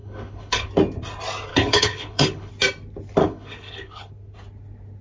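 Gloved hand rubbing and kneading glutinous rice flour in a stainless steel bowl, a gritty rustle, with about half a dozen sharp clinks of a metal ladle on the steel pot and bowl as coconut milk and palm sugar syrup is added a little at a time. The sounds die away for the last second or so.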